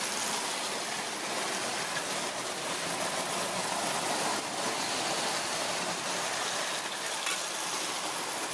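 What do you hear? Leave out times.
Three-rail O gauge toy train running on its track, a loud steady mechanical noise with two sharp clicks.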